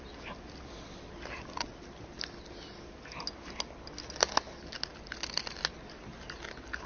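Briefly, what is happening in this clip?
Shiba Inu biting and crunching the bones of a boiled chicken carcass.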